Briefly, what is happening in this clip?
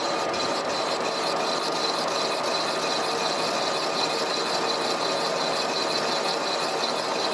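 Horizontal boring mill's boring bar cutting a stoker engine cylinder bore on its final pass to size: a steady, even cutting and machine-running noise with a few faint steady tones in it.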